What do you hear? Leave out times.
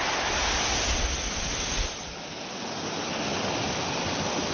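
Stream rushing and splashing over small cascades: a steady, even rush of water. A few brief low thumps break in now and then.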